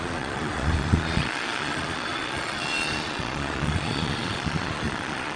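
Steady outdoor rushing noise, with wind gusts buffeting the microphone as low rumbles about half a second in and again about three and a half to four and a half seconds in.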